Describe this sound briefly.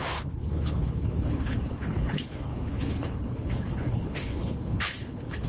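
Pickup truck engine idling steadily, with scattered short clicks and knocks over it.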